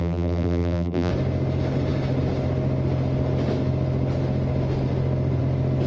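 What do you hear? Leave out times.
Diesel engine of a JR KiHa 47 railcar heard from inside the car while the train runs, a steady low drone over track and wheel noise.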